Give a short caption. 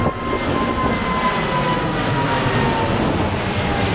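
A United Airlines Boeing 777-200's twin Pratt & Whitney PW4000 turbofans at takeoff thrust as the airliner climbs out overhead. A loud jet roar grows louder, with a whine that slowly falls in pitch as it passes.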